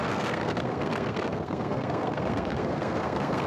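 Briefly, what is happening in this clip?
Moving passenger train heard from an open window: steady rushing wind buffeting the phone's microphone over the train's running noise on the track.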